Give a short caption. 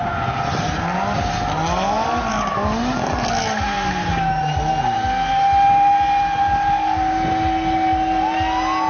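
Two drift cars sliding in tandem, their engines revving up and down over and over while the tyres squeal.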